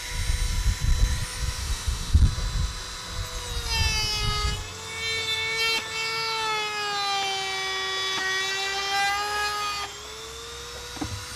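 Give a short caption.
Handheld electric power tool cutting a factory mounting tab back for supercharger clearance. Its high whine drops in pitch each time it bites into the work and climbs back when it comes off, several times over, with rough grinding noise during the heavier cuts.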